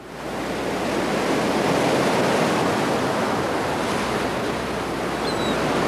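Ocean surf washing steadily under a pier, fading in from silence at the start. Two faint high chirps about five and a half seconds in.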